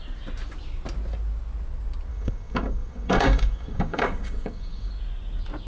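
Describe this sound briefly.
Twisted iron ring handle of a heavy iron-studded wooden church door turned.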